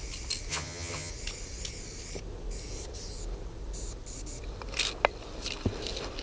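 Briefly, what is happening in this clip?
Aerosol spray paint can hissing as paint goes onto a train's metal side.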